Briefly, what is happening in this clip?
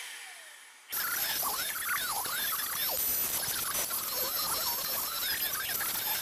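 CNC router spindle running and cutting letters out of MDF, a steady high whine over the cutting noise.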